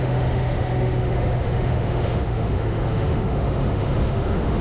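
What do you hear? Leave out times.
Motorcycle engine running while riding at road speed, its pitch shifting a few times, over a heavy rumble of wind and road noise.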